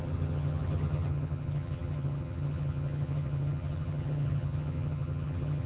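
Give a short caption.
A river boat's engine runs with a steady low drone.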